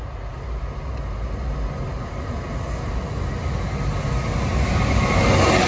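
GBRf Class 66 diesel-electric freight locomotive, with its EMD two-stroke V12 engine, approaching at speed and passing close by. The low rumble builds steadily and is loudest about five and a half seconds in as the locomotive goes past, with the container wagons behind it.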